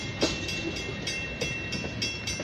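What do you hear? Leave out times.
Freight train of tank cars rolling past close by: a steady heavy rumble with frequent wheel clicks and knocks over the rail joints.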